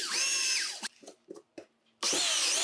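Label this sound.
electric drill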